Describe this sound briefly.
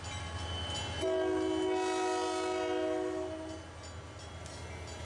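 Grade-crossing bells ring steadily while the approaching Union Pacific freight locomotive's horn sounds four chord blasts: a long one, two shorter ones and a final long one, the grade-crossing signal.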